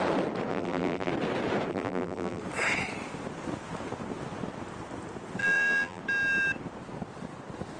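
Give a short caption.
Wind rushing over the microphone in flight, swelling and easing, with a paragliding variometer giving short, steady-pitched beeps.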